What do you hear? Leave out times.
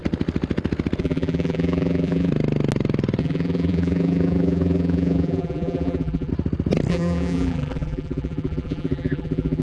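Engine of the vehicle towing the sled, running steadily close to the microphone.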